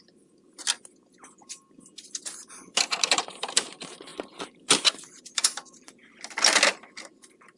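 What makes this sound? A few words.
truck grille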